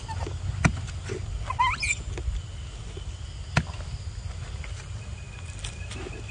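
Young macaques give two short, high squeaks that rise sharply in pitch, one at the start and one about one and a half seconds in. A few sharp clicks and a steady low rumble run underneath.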